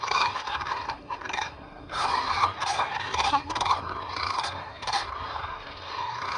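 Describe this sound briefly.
A large flock of sandhill cranes calling together: many rolling, bugling calls overlapping without a break.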